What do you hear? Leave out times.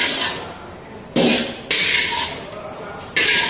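Metal spatula scraping and clanking against a thin aluminium wok as the shrimp-and-egg stir-fry is scooped out onto a serving plate. The scrapes and clinks come in irregular clusters, some ringing briefly.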